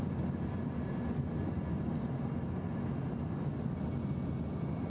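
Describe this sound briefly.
Steady cabin noise inside an Embraer ERJ-145 regional jet on final approach: its rear-mounted Rolls-Royce AE3007 turbofans and the rushing air make a loud, even low rumble with a faint high whine.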